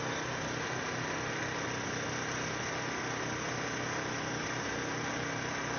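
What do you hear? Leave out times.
Small diesel engine of a mobile concrete mixer running steadily, turning the mixing drum with a load of mix inside.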